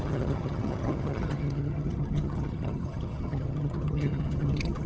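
Wind buffeting the microphone and water sloshing against a small boat's hull, a steady rushing noise with a few light clicks near the end.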